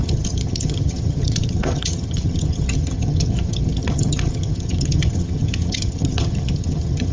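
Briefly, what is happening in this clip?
Wood fire burning in a fireplace: logs crackling with frequent, irregular sharp pops and snaps over a low, steady rumble of the flames.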